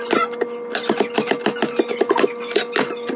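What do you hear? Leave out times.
Chinese cleaver chopping garlic on a cutting board.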